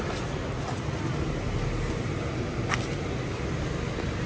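Honda Civic's engine idling, a steady low rumble from the exhaust, with a sharp click about three seconds in.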